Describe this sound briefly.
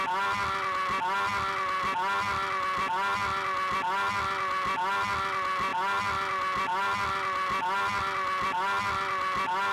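A loud, sustained droning chord with a steady repeating pulse, from a lo-fi experimental cassette track.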